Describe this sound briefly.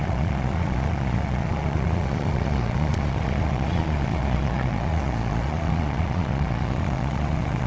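Takeuchi TB235 mini excavator's diesel engine running steadily.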